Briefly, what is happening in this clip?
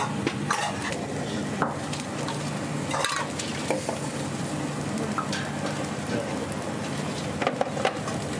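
Restaurant kitchen cooking noise: food sizzling in a pan, with metal utensils and dishes clinking and scraping at irregular moments over a steady low drone.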